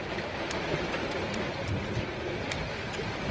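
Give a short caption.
Surf washing against a rocky shore, a steady rushing noise with wind on the microphone, and a few faint clicks from a knife slicing a serrano chile.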